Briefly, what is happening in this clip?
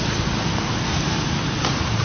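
Insects droning in one steady, high-pitched tone, with a few faint clicks.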